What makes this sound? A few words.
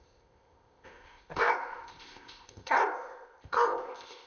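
dog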